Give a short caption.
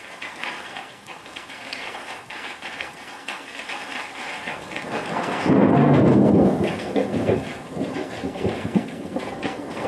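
Thunder during a rainstorm, with steady rain hissing throughout.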